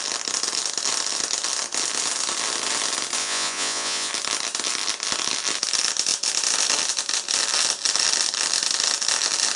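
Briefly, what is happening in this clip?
MIG welder arc crackling as a bead is run around a steel tube where it meets a steel plate.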